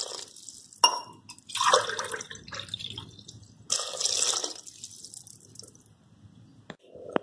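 Water poured by the cupful from a steel tumbler into a pressure cooker, splashing onto the vegetables and masala in about four short pours of a second or less each. A few light clicks follow near the end.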